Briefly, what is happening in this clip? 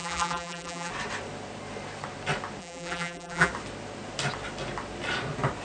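A cat rummaging in a plastic bin: scattered soft rustles of stiff paper and small clicks and scratches against plastic as it noses and paws at the contents, coming at irregular moments.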